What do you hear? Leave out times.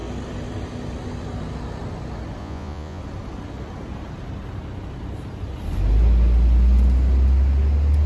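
Diesel engine of a 1996 Volvo WXLL garbage truck pulling away and running.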